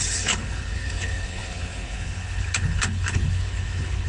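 A few short clicks and knocks of the black plastic wire harness box over a Jaguar F-Pace's battery being worked loose from its steel bracket, one about half a second in and three close together near three seconds in, over a steady low rumble.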